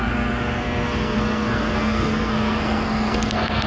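Mobile crane's diesel engine running steadily, a constant drone with a held hum.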